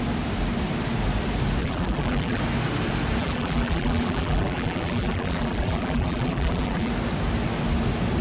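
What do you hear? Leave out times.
Seoul Line 4 subway train passing through the station without stopping: a steady rumble of steel wheels on rail with a constant low hum.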